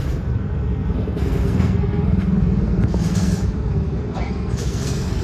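A vehicle engine idling: a steady low rumble with a faint hum that swells slightly midway, and a few brief faint hisses.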